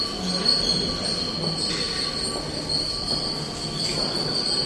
General atmosphere in the museums entrance hall. The anoying squeeky sound is produced by "Checkpoint Charley", an installation by Woody van Amen.
Zoom H2 recorder internal mics.
Deelgemeente Centrum, The Netherlands, 18 March 2012, ~15:00